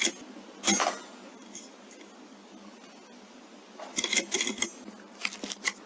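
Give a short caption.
Sharp metallic clicks and knocks from a .22 air rifle being fired and cycled.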